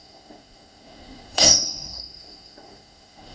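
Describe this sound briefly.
Hammer striking a center punch on small steel plates resting on an anvil.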